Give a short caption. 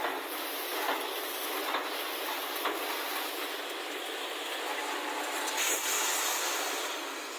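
Compressed-air borewell drilling rig blowing muddy water and rock cuttings out of the borehole mouth: a loud, even hiss with scattered sharp knocks.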